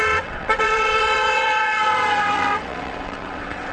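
Car horn sounded by a passing blue Renault Clio V6: two short toots and then a long blast lasting about two seconds, its pitch sagging slightly as the car goes by. After the horn stops, the car's engine is heard more quietly as it drives away.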